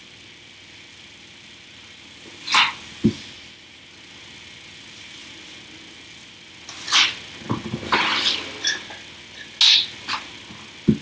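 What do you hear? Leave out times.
Pink nitrile-gloved fingers working through short hair and over the scalp: a handful of brief, faint rustles, with a few soft, dull knocks among them.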